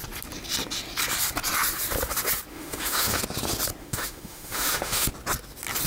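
Pages of a small paperback book being leafed through: faint, irregular paper rustling with soft flicks of turning pages.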